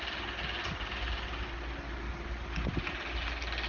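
Steady low background rumble with a faint hiss, broken by a single soft thump a little before three seconds in.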